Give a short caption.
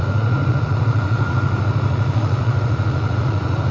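Steady low mechanical hum of industrial machinery, with a few faint steady whines above it and a faint regular pulse, unchanging throughout.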